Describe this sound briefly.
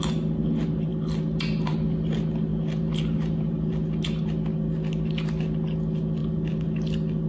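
Someone eating chicken wings: bites and chewing with irregular crunches and wet mouth clicks, a few sharper crunches standing out, over a steady low hum.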